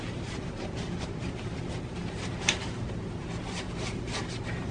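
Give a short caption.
Paper towel crinkling and rubbing as the parts of a rotary cutter are wiped clean of lint and dirt.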